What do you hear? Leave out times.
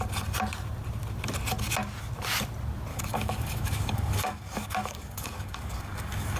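Hands working a rubber grommet and fuel lines into a plastic gas tank: scattered small clicks, taps and rubbing of rubber and plastic, over a steady low background rumble.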